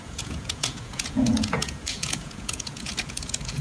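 Gold mirror-block Rubik's cube being turned by hand: an irregular run of quick plastic clicks as the layers are twisted.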